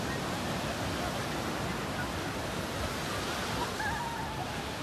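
Small waves breaking and washing on a sandy beach, a steady rush of surf, with the faint voices of many bathers calling and talking over it.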